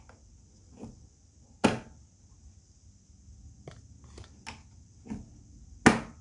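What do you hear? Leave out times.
Plastic spigot of a stainless-steel drink dispenser being worked by hand: a series of short clicks and knocks.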